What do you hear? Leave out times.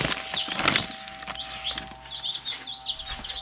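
A brood of chicks peeping constantly in short high falling notes. A feed bag rustles and chick feed is poured into a plastic trough feeder in a few louder spells.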